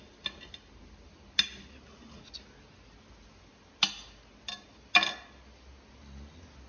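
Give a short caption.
A table knife sawing through a grilled steak while a fork holds it, the metal rubbing and scraping on a glazed ceramic plate, with several sharp clinks of cutlery striking the plate.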